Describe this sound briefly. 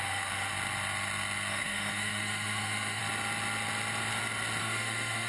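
Racing sidecar outfit's engine running hard on a circuit, heard onboard from the front of the outfit, its pitch rising and falling through the corners.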